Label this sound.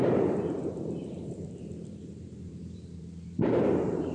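bang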